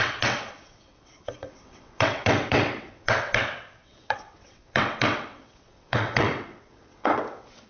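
A mallet knocking a glued wooden cross piece home into the holes of a wooden rack frame: about a dozen sharp strikes, mostly in twos and threes with short pauses between.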